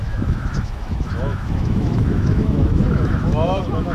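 Shouts from players and spectators at a youth football match, with a few raised voices near the end, over a steady low rumble.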